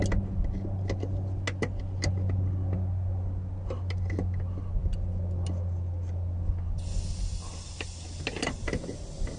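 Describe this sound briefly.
Pickup truck engine idling with a steady low hum, over scattered clicks and taps as the AC pressure switch is turned by hand on its refrigerant-line fitting.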